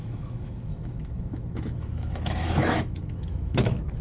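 The plastic wrap of a small cardboard trading-card box being torn open by hand: light rustling and scraping, with a louder tearing rasp lasting most of a second about two and a half seconds in and a short sharp crackle just before the end.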